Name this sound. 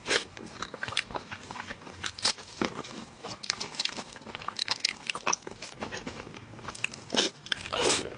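eating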